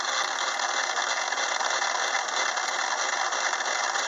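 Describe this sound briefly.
Craftsman 6-inch metal lathe running with a 3/8-inch end mill in the spindle facing a steel workpiece held in the milling attachment vise, the cross slide moved by a power feed motor. A steady, unchanging machining noise.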